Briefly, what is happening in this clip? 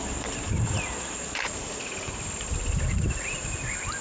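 Steady high-pitched chorus of insects, with scattered soft clicks and taps.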